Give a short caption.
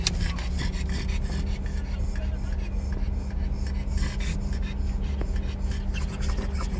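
Pugs panting with quick, rasping breaths in a car cabin, over a steady low hum from the car.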